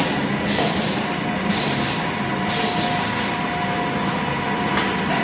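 Automatic piston filling and screw-capping machine running, a steady mechanical noise with a low hum and a thin steady whine.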